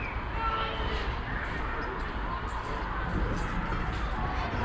Helmut-Schmidt-Allee, München, Deutschland - Freiham at Noon
A construction site in the immediate vicinity of the education campus at lunchtime in Freiham